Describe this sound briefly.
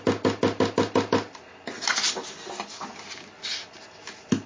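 Round stencil brush pouncing paint onto a wood sign through a stencil.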